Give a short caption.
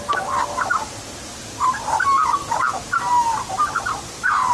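Australian magpie singing.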